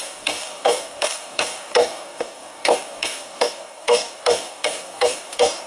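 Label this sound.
hatchet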